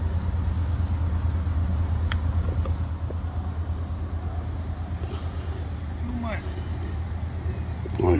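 A single sharp click about two seconds in: a golf club strikes the ball on a short shot from just off the green. A steady low rumble runs underneath, and faint voices follow a few seconds later.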